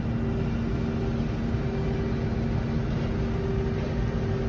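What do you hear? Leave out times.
A vehicle engine running at a steady speed, a constant droning hum that does not change.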